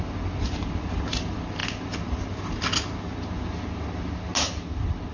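Clear plastic film crinkling as it is peeled off a white plastic earbud charging case, with a few small clicks as the case's lid is opened and handled. The sharpest click comes near the end.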